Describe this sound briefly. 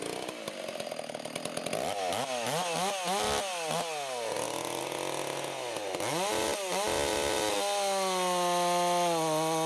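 Ported Stihl 066 two-stroke chainsaw with a 36-inch bar and .404 chain cutting through a stack of oak railroad ties.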